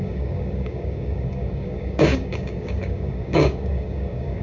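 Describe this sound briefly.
Handling of an eyeshadow palette's packaging.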